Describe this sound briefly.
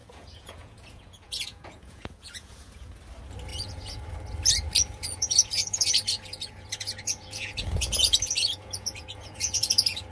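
A large flock of lovebirds (Agapornis) chirping and chattering, sharp high calls coming in dense bursts with short lulls between them. A steady low hum runs underneath.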